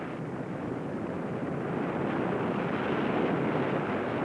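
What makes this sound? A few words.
ocean waves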